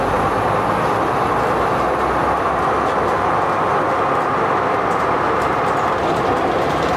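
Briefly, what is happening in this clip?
Cabin noise aboard a Bristol VR double-decker bus under way: a steady engine and road drone.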